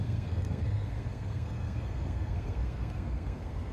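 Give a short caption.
City street at night.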